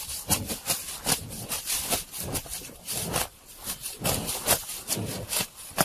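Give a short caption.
A cow grazing, tearing and cropping grass with its mouth.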